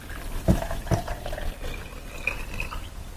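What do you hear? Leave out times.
Strained elderberry tea poured faintly from a pot into a glass measuring cup.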